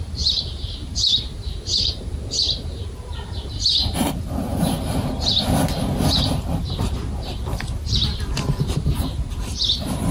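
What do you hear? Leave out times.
A small bird chirping over and over in the background.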